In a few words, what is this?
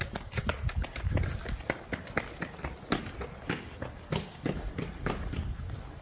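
footsteps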